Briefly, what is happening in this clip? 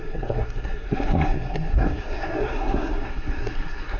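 Muffled underwater sound of shallow seawater picked up by a submerged camera.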